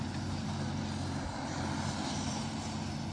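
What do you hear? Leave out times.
Caterpillar 568 log loader's diesel engine running steadily as the boom and grapple work.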